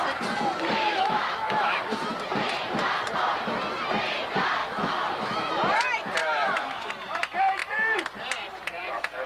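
A football crowd shouting and cheering during a play, many voices overlapping, with a few louder single shouts standing out in the second half.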